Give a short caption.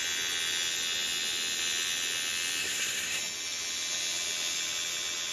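AC TIG welding arc buzzing steadily while welding a cast aluminum flange.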